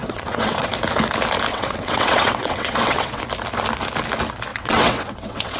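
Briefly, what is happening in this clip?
Plastic poly mailer bag crinkling as it is handled and pulled open.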